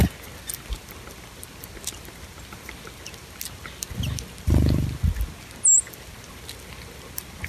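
American goldfinches feeding on seed, with soft scattered pecking and seed-cracking clicks. Wings flutter as birds fly in and out around the middle, a short bird chirp sounds at the start, and a sharp, very high chirp comes about five and a half seconds in.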